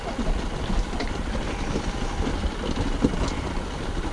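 Hero XPulse 200 dirt bike's single-cylinder engine running at low speed over a rocky trail, mixed with wind on the microphone and the rattle of the bike over stones. One sharp thump right at the start, as the bike hits a bump.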